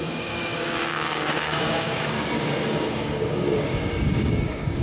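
Electric Gaui Hurricane 425 RC helicopter flying overhead: a steady high whine from the motor and drivetrain with the rush of the rotor blades, swelling as it passes about a second in. Near the end, gusts of low rumble from wind buffeting the microphone.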